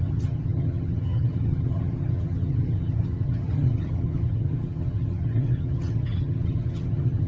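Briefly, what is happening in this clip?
Scania K230UB bus's diesel engine and ZF automatic gearbox heard from inside the cabin while under way, a loud steady drone.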